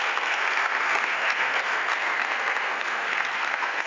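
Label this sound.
applause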